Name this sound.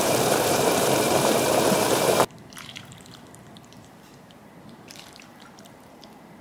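boiling soup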